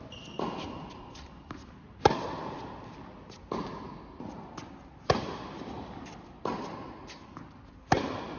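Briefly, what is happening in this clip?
Tennis rally.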